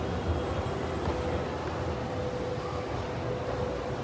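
Steady low rumble with a constant mid-pitched hum from mall machinery: the moving walkway and escalators.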